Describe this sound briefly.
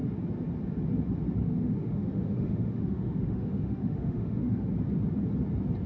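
Steady low rumble of a car's road and engine noise, heard from inside the cabin while driving.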